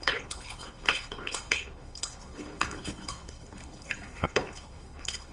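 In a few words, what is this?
cutlery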